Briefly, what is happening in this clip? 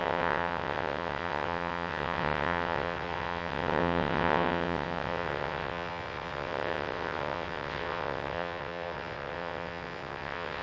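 Airbus A330-300 jet airliner on its takeoff roll at takeoff thrust.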